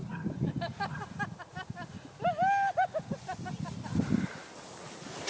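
Sled sliding and scraping down packed snow, a rough crunchy rush, with a young child's high voice calling out in short bursts and one longer held call about two seconds in.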